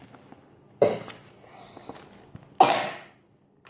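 A child coughing twice, a short cough about a second in and a louder one near three seconds, each dying away within about half a second.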